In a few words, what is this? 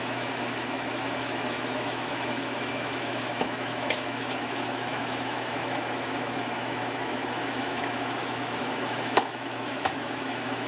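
fan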